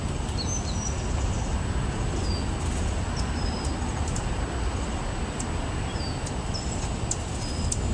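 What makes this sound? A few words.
songbirds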